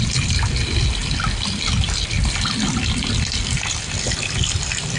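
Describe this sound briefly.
Spring water trickling steadily from a wooden spout into a hollowed-log trough.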